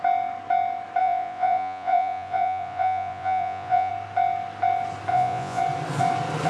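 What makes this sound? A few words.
level crossing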